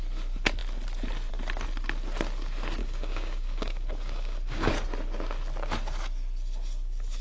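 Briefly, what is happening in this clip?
Dyed gym chalk blocks crumbled and squeezed by hand in a bed of chalk powder.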